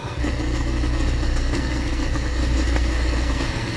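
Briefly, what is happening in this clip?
ATV engine running steadily as the quad rides through mud and wet grass.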